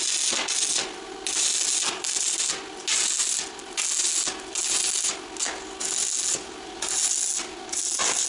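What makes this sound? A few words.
arc welder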